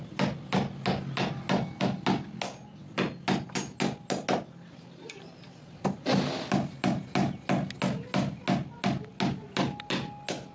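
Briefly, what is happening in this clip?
Hammer driving steel nails through the mounting plate of a forged wall hook rack into a plastered wall.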